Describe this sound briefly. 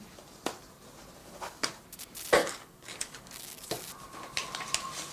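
Paper rustling and crinkling as sheets are handled and folded on a desk, with a few sharp taps.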